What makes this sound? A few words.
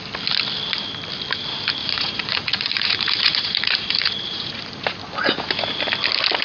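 car skid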